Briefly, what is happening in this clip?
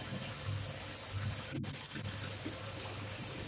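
Green coffee beans pouring from a plastic bag into a coffee roaster's stainless-steel hopper: a steady rattling hiss like running water, over a low steady hum.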